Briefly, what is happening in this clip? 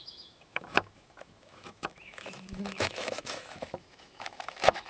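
Small knife chopping carrot and raw cabbage on a wooden cutting board: sharp, irregular knocks of the blade hitting the board, with crisp crunching as it cuts through the cabbage leaves.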